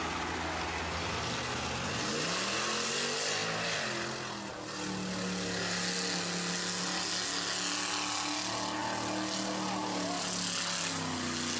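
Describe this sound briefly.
Lifted Ford mud truck's V8 engine revving hard under load as it plows through a mud hole.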